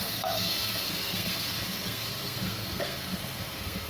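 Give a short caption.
Onions and green chillies sizzling in oil in a nonstick kadai while a steel spatula stirs and scrapes through them, with repeated sharp knocks of the spatula against the pan.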